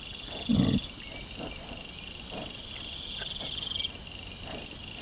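Wild boar foraging with their striped piglets, giving short low grunts several times, the loudest about half a second in, over a steady trilling of crickets or other night insects.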